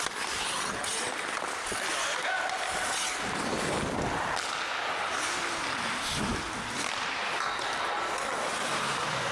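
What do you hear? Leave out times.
Ice hockey skates scraping and carving on rink ice during play, with many sharp clacks of sticks on the puck and ice.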